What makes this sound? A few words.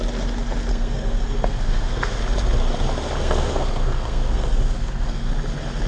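Jeep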